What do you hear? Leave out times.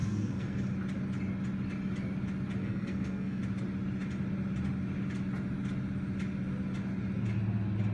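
Automatic car-wash tunnel equipment running: a steady low motor hum under the spray and the rotating cloth brushes.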